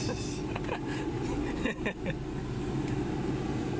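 Engine and road noise of a van heard from inside the cabin while driving: a steady low rumble, with brief snatches of voice over it.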